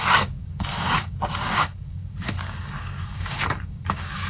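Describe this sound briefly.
Flat plastic scraper dragged over a stencil on cardstock, spreading a thick mixed media modeling paste in a series of short scraping strokes. The paste has been sitting out and is starting to dry, so it no longer spreads smoothly.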